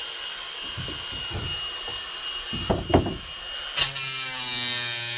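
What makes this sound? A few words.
power tool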